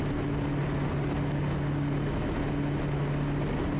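Quest Kodiak's PT6A turboprop engine and propeller at takeoff power just after liftoff, in the initial climb. It is a steady drone with a low hum that swells and fades in a slow beat.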